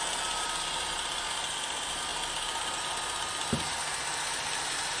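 Electric chain hoist motor running steadily as it lifts a load, with a faint steady whine over it and a brief knock about two thirds of the way through.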